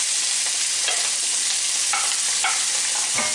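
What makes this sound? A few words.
frying onions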